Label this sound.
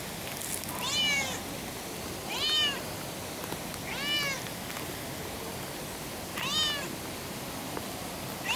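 cat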